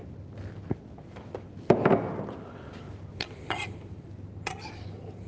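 Kitchen knife chopping pickled green chili peppers on a wooden cutting board: a handful of irregular knocks of the blade on the board, the loudest about two seconds in.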